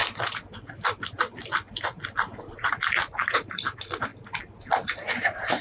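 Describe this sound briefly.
Close-miked eating sounds: crisp crunching and wet chewing of green chili kimchi and noodles.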